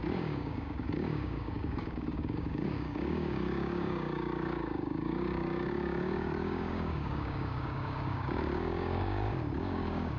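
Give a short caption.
Dirt bike engine heard on board while riding a motocross track. Its pitch climbs and drops again and again as the bike accelerates, shifts gear and rolls off.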